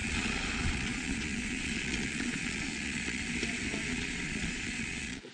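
Wind rushing over the microphone and mountain-bike tyres rolling on a dirt road during a fast descent, as one steady rushing noise. It drops away suddenly shortly before the end.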